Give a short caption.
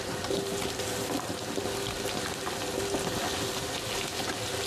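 Chopped red onion and chilies sizzling in hot oil in a stainless steel wok, with a spatula scraping and clicking against the pan as it stirs.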